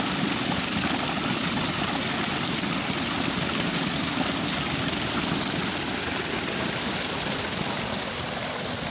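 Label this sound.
flowing water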